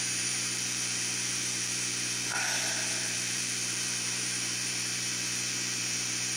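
Steady hum and hiss of an aquarium air pump and its bubble curtain. A single short knock comes about two and a half seconds in.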